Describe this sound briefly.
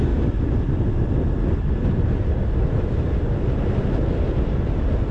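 Car being driven along a road: a steady low rumble of road and wind noise.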